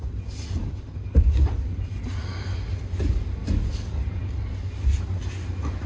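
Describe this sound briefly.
Thuds and low rumbling of aikido partners' bodies and feet on the dojo mats as they throw and take falls.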